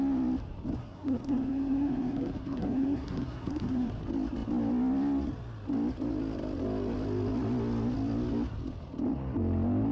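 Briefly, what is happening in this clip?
KTM enduro dirt bike engine revving hard while climbing a muddy trail under load, its pitch rising and falling constantly, with brief drops where the throttle is rolled off.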